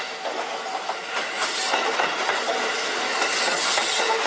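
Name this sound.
train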